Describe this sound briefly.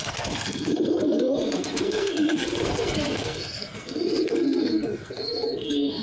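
A flock of domestic pigeons, fancy and desi breeds, cooing continuously over one another in an enclosed loft, with a few sharp clicks among them.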